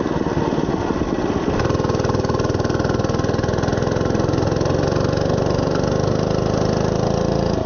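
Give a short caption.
Monster Moto 105 mini bike's small single-cylinder four-stroke engine running steadily while riding.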